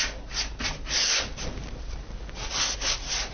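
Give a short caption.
Bristles of a wax brush scrubbing dark furniture wax into a bare pine tabletop.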